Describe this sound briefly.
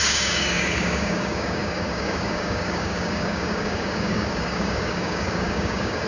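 JR Freight EF66 electric locomotive starting a freight train. A short hiss.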